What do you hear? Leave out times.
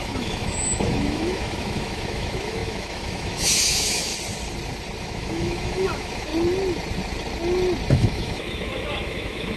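Heavy diesel Mercedes-Benz cattle truck idling steadily.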